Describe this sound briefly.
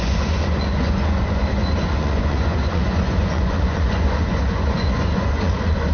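Several BNSF diesel-electric locomotives, GE C44-9W and EMD four-axle units, rolling past slowly at close range. Their engines give a heavy, steady low rumble, with scattered clicks of the wheels over the rail joints and switches.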